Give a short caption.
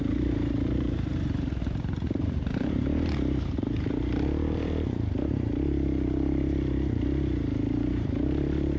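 ATV engine revving, its pitch swooping up and down as a quad slides across loose gravel.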